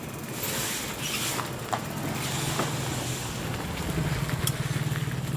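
A motor vehicle's engine close by, a low, pulsing hum that grows louder through the second half as a car passes. It sits over the steady rattle and road noise of a bicycle on a rough gravel street, with scattered sharp clicks.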